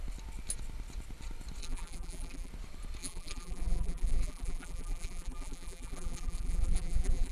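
Irregular light clicks, taps and knocks of hands handling mini dirt bike parts and cables during assembly, over a low handling rumble that gets louder about halfway through.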